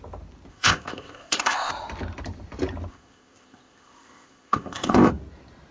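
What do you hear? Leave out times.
Hand pop-rivet gun setting rivets through galvanized steel sheet: a few sharp snaps as the rivet mandrels break, with metallic clattering in between.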